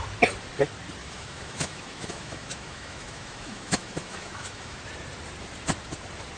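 Spade blade being pushed down through turf and soil to cut a line around a fire pit: a short, sharp crunch about every two seconds, loudest just under half a second in. A brief throaty vocal sound comes near the start.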